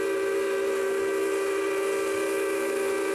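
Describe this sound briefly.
Steam whistle of the paddle steamer Krippen blowing one long, steady blast, several tones sounding together as a chord.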